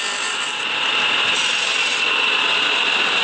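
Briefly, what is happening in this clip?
Woodworking machinery, such as power saws, running and cutting wood and board: a steady, dense mechanical noise with a faint high whine, its character changing abruptly a few times.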